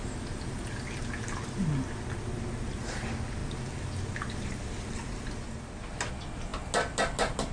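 Fried garlic being lifted out of oil in an aluminium wok with a mesh strainer and ladle; the oil drips and ticks faintly, with no sizzle. Near the end comes a quick run of sharp metallic clicks as the strainer and utensils knock against the wok.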